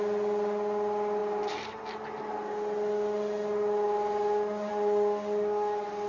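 Hand-held immersion blender running steadily with a whine, blending thick goat milk lotion. Its sound briefly dips about two seconds in, then carries on.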